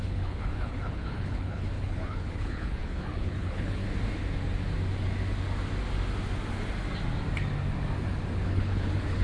大安區古莊里, Taipei City - Walking through the park
Walking through the park, Traffic Sound